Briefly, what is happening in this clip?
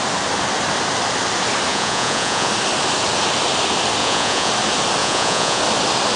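Steady rush of water from a small cascading waterfall and a shallow rocky stream.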